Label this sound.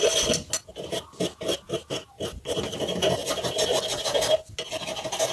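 hand file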